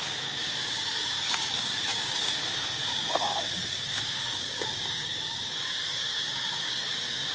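Steady high-pitched insect chorus droning without a break, with a few faint clicks, the loudest about one and a half and three and a half seconds in.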